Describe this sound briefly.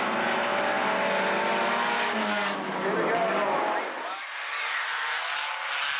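Sport compact race cars' engines running on a dirt oval, several engine notes rising and falling as the cars circle.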